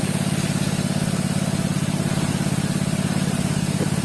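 A small Robin petrol engine running steadily at an even speed, its firing heard as a fast, even pulse.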